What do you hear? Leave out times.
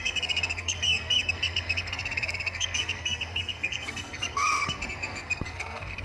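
Eurasian oystercatchers in a piping display: a long, fast trill of shrill piping notes that carries on with only brief lulls.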